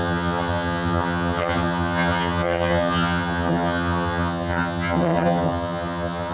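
Electric hydraulic system of a CAT NR4000 reach truck running the pantograph reach in: a steady motor hum with several metallic clunks from the reach mechanism between about one and five seconds in.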